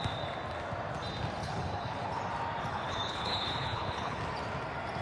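Busy indoor volleyball hall din: many players and spectators on surrounding courts, with balls being hit and bouncing, heard as scattered sharp smacks over a steady background of voices. A short high-pitched tone sounds about three and a half seconds in.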